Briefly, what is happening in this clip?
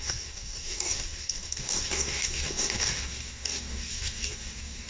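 Small auger bit in a tap handle, turned by hand to bore a peg hole in an old cedar log: irregular scraping and crackling as it cuts the wood and lifts shavings.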